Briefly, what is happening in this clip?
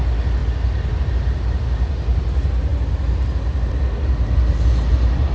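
CSX diesel locomotive idling with a steady low rumble.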